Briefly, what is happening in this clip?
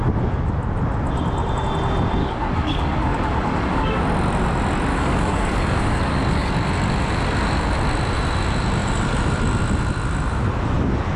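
Steady road and traffic noise from a moving vehicle in city traffic: a dense low rumble of tyres, engines and wind. Brief faint high tones come now and then.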